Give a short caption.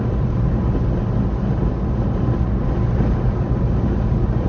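Car driving on city streets.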